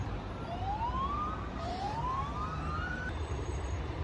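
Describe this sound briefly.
A police siren gives two short rising whoops.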